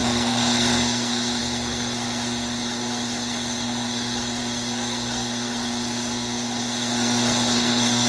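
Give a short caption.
Steady electrical hum with a constant hiss, like a television tuned to static.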